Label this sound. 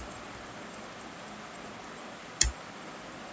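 computer mouse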